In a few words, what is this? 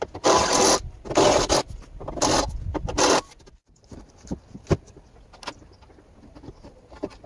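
scraping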